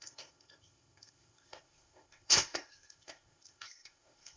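Scattered light clicks and small knocks from handling and bolting together a metal-legged work table, with one louder knock about two and a half seconds in.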